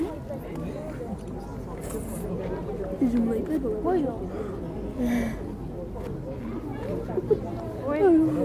Mont-Saint-Guibert, Belgique - Soapbox race
Soapbox race in Mont-St-Guibert, the very beginning of the race.
Mont-Saint-Guibert, Belgium, 13 September 2015